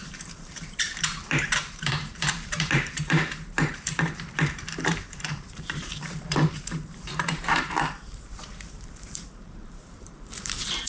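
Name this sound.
ratchet wrench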